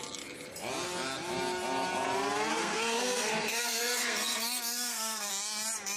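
Two-stroke petrol engine of an HPI Baja RC buggy revving as it is driven, its pitch rising and falling. It grows louder about a second in.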